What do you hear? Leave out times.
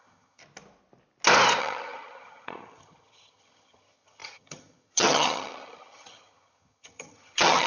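Cordless finish nailer driving nails through wood casing into the wall.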